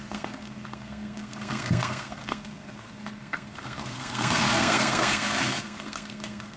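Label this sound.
snack wrapper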